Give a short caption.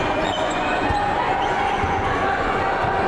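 A basketball dribbled on a hardwood gym floor, bouncing repeatedly, over the steady chatter of a crowd in a large gym.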